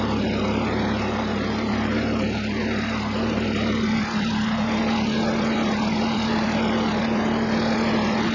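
Kubota diesel engine of an HY680C mini skid steer running steadily, with the hydraulic drive spinning both raised tracks. A steady hum sounds over the engine noise and stops just before the end.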